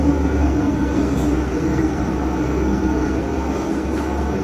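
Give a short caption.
Steady low machine hum with a steady tone above it, with a few faint light clicks of a spoon in a bowl.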